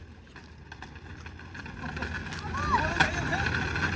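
Electric kick scooter rolling toward the listener over rough asphalt, a low rumbling hum that grows steadily louder as it nears, with a steady whine coming in late. Faint voices are heard briefly about three seconds in.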